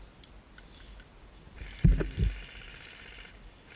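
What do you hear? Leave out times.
Rattling bursts of airsoft electric rifle fire, three in all, each a fast high clatter.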